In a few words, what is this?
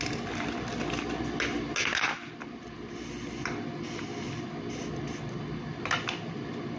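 object handling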